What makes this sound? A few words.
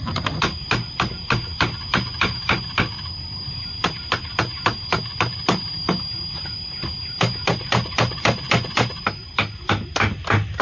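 hammer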